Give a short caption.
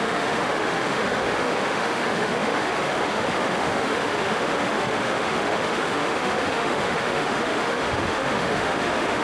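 Shallow rocky mountain stream rushing over rocks and small rapids, a steady full rush of water. Wind buffets the microphone now and then, adding a gusty low rumble underneath.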